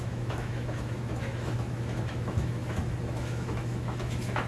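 Soft, irregular taps and shuffles of shoes rolling a soccer ball back and forth between the feet on carpet, over a steady low hum.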